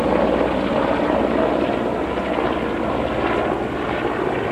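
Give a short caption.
A three-engined AgustaWestland AW101 Merlin helicopter flying low overhead.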